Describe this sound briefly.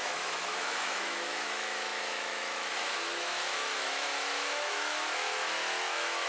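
Nelson Racing Engines 474-cubic-inch all-aluminum naturally aspirated LS V8 making a full-load sweep on an engine dynamometer, its note rising steadily from about 1,100 to over 6,200 rpm.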